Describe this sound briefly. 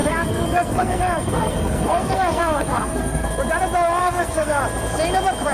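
Helicopter running in flight, heard from inside the cabin with the side door open: a steady high turbine whine over a constant low rotor rumble, with a man's voice talking loudly over it.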